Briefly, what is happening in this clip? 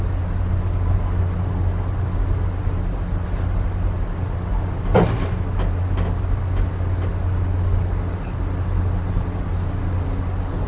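Railroad passenger coach rolling along the track, heard from its open vestibule: a steady low rumble of wheels and running gear.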